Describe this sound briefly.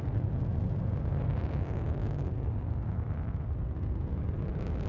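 Rocket engine firing on SpaceX's Grasshopper reusable test rocket during a vertical takeoff-and-landing flight, heard through a hall's loudspeakers.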